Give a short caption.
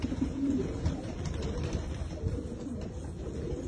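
A flock of fancy pigeons cooing, low rolling coos from several birds overlapping one after another.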